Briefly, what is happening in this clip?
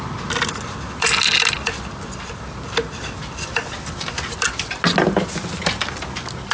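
Scattered clicks, taps and clinks of a screwdriver, screws and the metal and plastic parts of a dishwasher drain pump motor being handled and put back together on a wooden table, with a few louder knocks as parts are set down.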